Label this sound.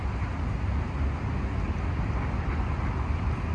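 traffic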